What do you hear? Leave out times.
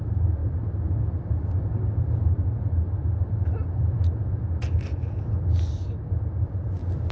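Steady low rumble of road noise inside a moving car's cabin, with a few light clicks.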